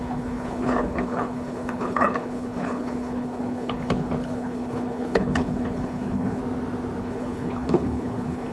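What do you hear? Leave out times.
A steel perforated skimmer gives scattered light clicks and taps against the kadhai and the steel plate as fried onions are lifted out of the oil. Under them runs a steady low hum, typical of an induction cooktop running.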